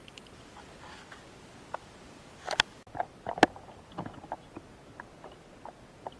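Underwater handling noise from a spearfisher's gear: scattered clicks and knocks over a steady hiss, with a cluster of louder, sharp knocks about two and a half to three and a half seconds in as the view swings over.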